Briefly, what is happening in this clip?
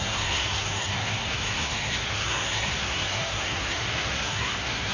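A dense, steady chatter of a huge flock of red-winged blackbirds calling as they fly in to roost. Under it runs a steady low engine rumble of motor traffic.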